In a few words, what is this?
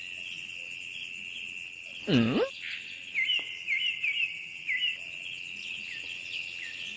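goat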